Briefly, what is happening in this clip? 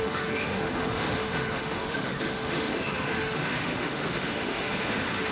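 EP1M electric locomotive and its mail and baggage cars rolling slowly past as the train pulls out of the station, wheels clacking over the rail joints.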